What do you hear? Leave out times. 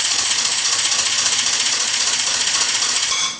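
Drum roll played with wooden drumsticks on the aluminium plate of a bait mold.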